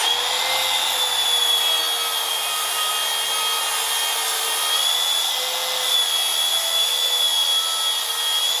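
Makita plunge track saw ripping plywood along its guide rail. The motor whines up to speed right at the start, then runs steadily through one long cut.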